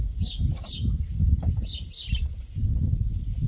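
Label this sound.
bird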